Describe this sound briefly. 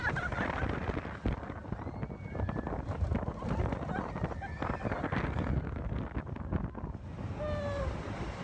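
Roller coaster train rumbling fast along its steel track, with rushing wind buffeting the phone microphone.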